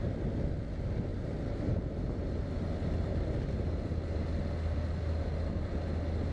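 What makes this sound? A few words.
motorcycle engine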